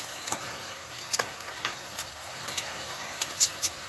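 Nylon gill net and its plastic floats being handled in a boat: scattered sharp clicks and ticks at irregular spacing over a steady hiss.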